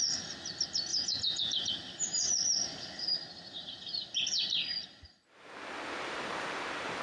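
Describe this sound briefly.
Birdsong: short phrases of quick, high notes that fall in pitch, sung over and over above a faint steady background.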